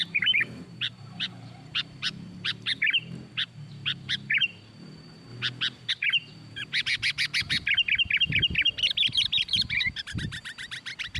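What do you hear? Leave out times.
Sooty-headed bulbul calling.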